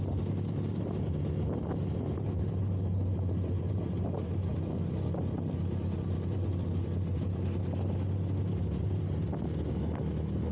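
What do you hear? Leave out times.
Benelli TRK 502 X motorcycle's parallel-twin engine running steadily, heard close up from on the bike.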